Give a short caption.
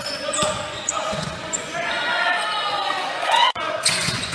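Basketball dribbling and bouncing on a wooden gym floor during play, with players shouting and calling to each other, echoing in a large sports hall.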